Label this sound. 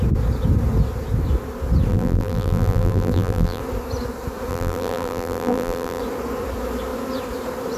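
bee swarm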